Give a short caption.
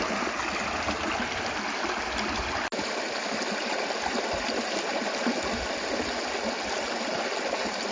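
Shallow rocky stream running and gurgling over boulders.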